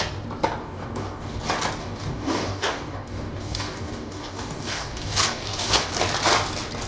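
Clear plastic wrapper on a pack of trading cards crinkling as it is pulled open and stripped off the cards. The crinkling is a run of quick crackles that grows busiest and loudest in the second half and stops about a second before the end.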